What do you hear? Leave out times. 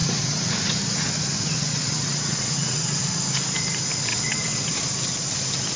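Outdoor ambience dominated by a steady high-pitched drone of insects over a low steady hum.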